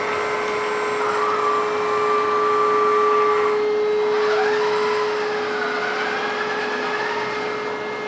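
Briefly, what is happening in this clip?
Hydraulic pump of a 1/14-scale RC excavator (LESU Komatsu PC360) whining steadily.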